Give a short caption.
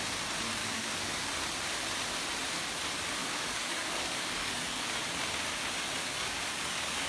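Three coloured pyrotechnic fountains spraying sparks with a loud, steady hiss.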